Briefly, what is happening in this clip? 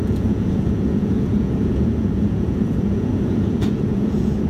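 Boeing 787-9 airliner cabin noise in cruise.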